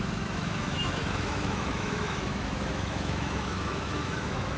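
A vehicle engine running steadily amid street traffic noise.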